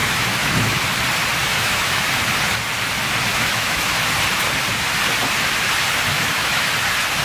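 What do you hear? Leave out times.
Steady rain falling during a subtropical storm.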